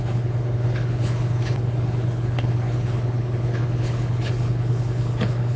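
Steady low hum of a running convection microwave, with a few faint light knocks and clinks of a pot and cookware being handled.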